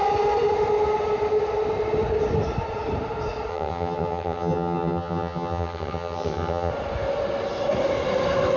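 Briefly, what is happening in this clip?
Electric commuter trains, including a JR East E233 series, running past on the tracks. A motor hum slides up and down in pitch over the rumble of wheels on rail, with clicks at the rail joints.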